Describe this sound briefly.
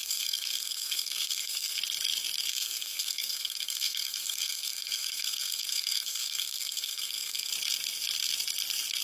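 Underwater crackle of snapping shrimp: a dense, steady patter of tiny clicks.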